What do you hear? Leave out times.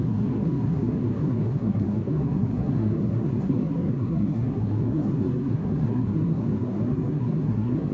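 Steady cabin drone of an Airbus A330-200 airliner in cruise, heard from inside the economy cabin: a deep, even rush of engine and airflow noise.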